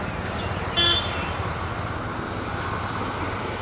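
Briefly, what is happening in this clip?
Outdoor ambience with a steady high insect drone and scattered short bird chirps.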